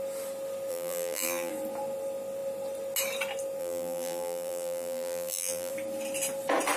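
Metal spoon clinking against a ceramic mug while oil is spooned out of it: a few sharp clinks a couple of seconds apart, coming closer together near the end, over a faint steady hum.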